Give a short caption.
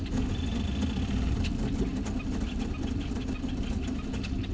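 A VzBoT 3D printer running a print: a steady mechanical hum from its motors and fans, with brief high whines a few times as the toolhead moves.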